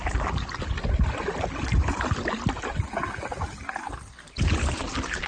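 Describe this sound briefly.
A canoe being paddled: paddle strokes and water sloshing and trickling along the hull, coming irregularly.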